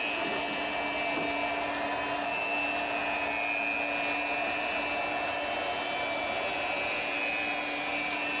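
A small electric motor running steadily, a constant whirring hum with no change in speed, which stops near the end.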